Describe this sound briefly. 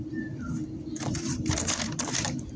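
Three spells of close rustling and quick clicking from hand handling near the phone, over a steady low hum.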